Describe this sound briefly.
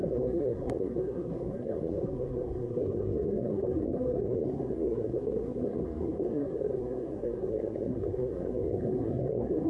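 Underwater recording: a steady, muffled bubbling rumble of air streaming out of sea-walk diving helmets and divers' breathing gear, heard through an underwater camera housing.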